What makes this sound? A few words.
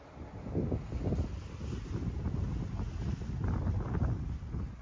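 wind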